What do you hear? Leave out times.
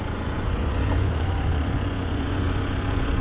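Riding on a motorbike: steady wind rush over the microphone and road noise, with the bike's engine running underneath.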